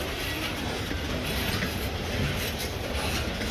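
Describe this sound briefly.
Loaded centerbeam flatcars of a freight train rolling past on the rails: a steady low rumble with scattered wheel clacks over the rail joints.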